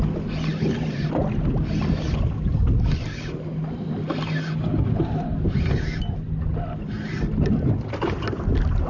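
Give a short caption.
Boat's outboard motor running at idle with a steady low hum, under a wash of wind and water noise. Scattered knocks and clicks run through it.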